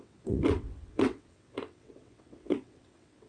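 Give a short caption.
Kramatorsk edible chalk crunching as it is bitten and chewed.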